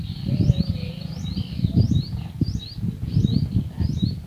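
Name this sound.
bird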